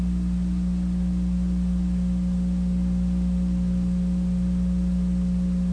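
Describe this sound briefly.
Steady electrical hum: a constant low tone with a fainter pulsing buzz beneath it, unchanging throughout.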